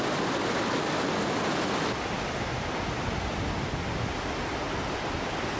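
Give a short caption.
River in spate, a steady rush of fast, churning floodwater.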